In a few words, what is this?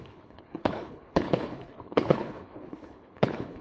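fireworks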